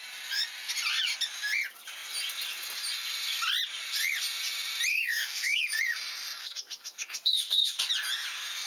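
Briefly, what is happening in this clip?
Cockatiels chirping: many short, rising calls, one after another, over a steady hiss.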